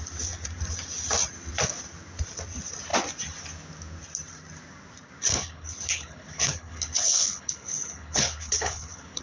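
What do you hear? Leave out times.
Slime being handled.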